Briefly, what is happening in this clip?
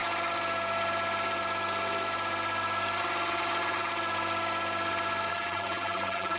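Chinese mini lathe running steadily under a cut, a carbide-insert tool turning the spinning workpiece. The motor and gearing give a steady whine of several tones over a hiss.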